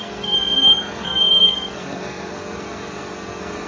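WDS-620 BGA rework station's buzzer beeping three times, each a steady high beep about half a second long, within the first two seconds, over a steady machine hum.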